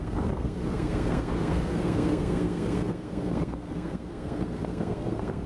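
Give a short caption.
Motorboat under way: a steady engine hum under water rushing past the hull, with heavy wind buffeting the microphone.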